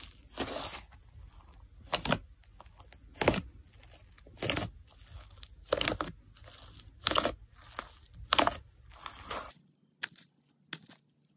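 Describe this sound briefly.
Fluffy clay slime squeezed, kneaded and stretched by hand, making irregular squishing and crackling noises.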